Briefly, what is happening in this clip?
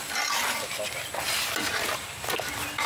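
Metal spoons scraping and knocking against large metal serving bowls as thick fish curry is scooped out and dropped into foam takeaway boxes: a run of irregular short scrapes and clinks.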